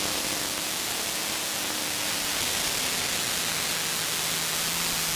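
Modified pulling tractors running at full power under load, heard as a loud, steady hiss of engine noise with a faint hum underneath. The hum changes pitch about halfway through as one tractor gives way to the next.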